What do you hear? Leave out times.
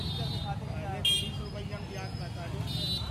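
A man talking over a steady low rumble of road traffic, with several short vehicle horn toots scattered through.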